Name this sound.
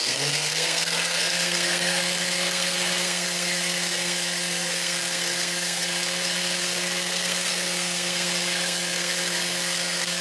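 angle grinder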